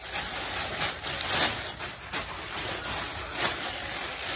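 Thin plastic shopping bag rustling and crinkling in short, irregular bouts as a kitten moves about in it and hands pull at it.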